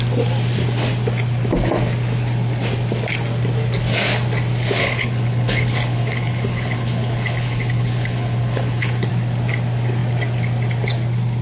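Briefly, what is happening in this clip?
Close-miked eating sounds: biting into and chewing a sausage, egg and cheese English muffin.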